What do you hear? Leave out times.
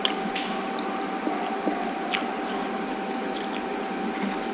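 Close-up mouth sounds of chewing and biting rice and greens, with scattered light clicks of wooden chopsticks picking at food in a foam takeaway box. A faint steady whine runs underneath.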